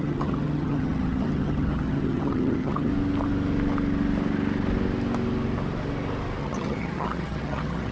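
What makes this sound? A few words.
vehicle engine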